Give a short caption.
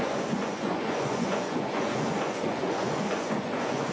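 Steam mill engine's condenser air pump at work: the vertical pump rod strokes up and down into the hot well while water churns and splashes, with a steady rhythmic clatter of the machinery.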